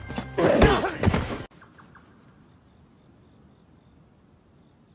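A loud burst of anime fight sound, a shout over blows from sheathed swords, cuts off abruptly about one and a half seconds in. It gives way to faint, steady night-insect ambience with a continuous high cricket-like tone.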